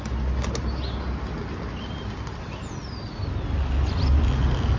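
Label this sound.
model train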